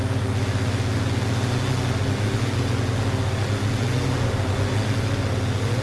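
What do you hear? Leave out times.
Yuneec Typhoon G drone's motors and propellers humming steadily in flight, with small wavers in pitch now and then as it manoeuvres.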